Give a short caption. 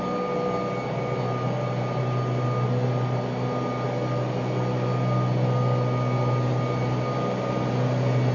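1979 Kirby Tradition upright vacuum cleaner running on carpet: a steady motor-and-fan drone with several held tones.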